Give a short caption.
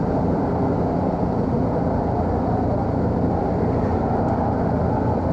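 Steady background rumble with a faint low hum, the room noise of a large indoor hall.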